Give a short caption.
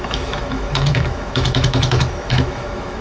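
Keystrokes on a computer keyboard as numbers are typed in: a few scattered taps.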